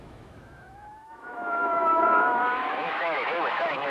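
Siren winding up and holding a wail, then a loud din of crowd voices and traffic, from archival 1963 film sound.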